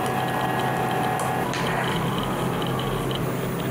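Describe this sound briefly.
A small motor running with a steady whine over a low hum.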